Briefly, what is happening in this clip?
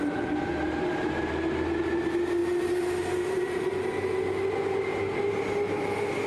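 Seibu 2000-series electric commuter train pulling away and accelerating past.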